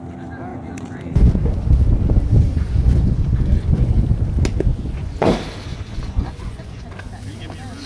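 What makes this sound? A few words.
wind noise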